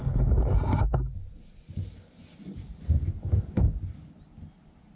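A low rumble of handling noise, then knocks and a sharp click about four seconds in, as a throttle cable is handled against a truck's metal bed.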